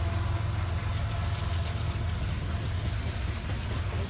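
Freight train tank cars rolling past: a steady low rumble of steel wheels on the rails with light clicking.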